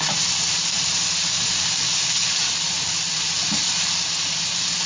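Strips of liver with onion, green pepper and tomato sizzling in hot oil in a frying pan, being stirred, with a couple of light strokes of the spatula against the pan.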